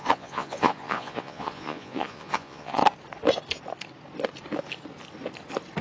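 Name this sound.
slate chewing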